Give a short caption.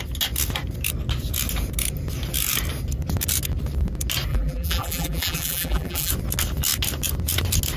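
Light metal clicks and scrapes of a 3/16 hex key working loose the socket-head bolts of a Harley-Davidson Twin Cam's cam cover.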